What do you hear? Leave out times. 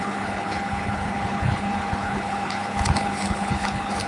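Packaging being handled: soft taps and scrapes of a foam insert against a round cardboard box.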